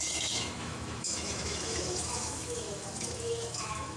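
Oil sizzling in a steel kadhai as fried dried elephant-foot yam pieces are scooped out with a perforated steel slotted spoon. The spoon scrapes against the pan in short bursts near the start, after about a second, and again at the end.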